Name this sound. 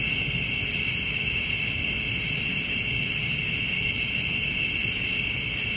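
cricket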